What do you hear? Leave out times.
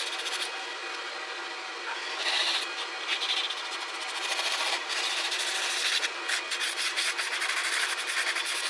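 Sandpaper rubbed by hand over the mating flange of a differential third member in quick, irregular scrubbing strokes, cleaning the sealing face before RTV goes on.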